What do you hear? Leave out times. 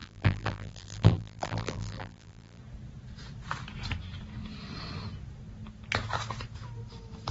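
Paper being handled and smoothed down by hand.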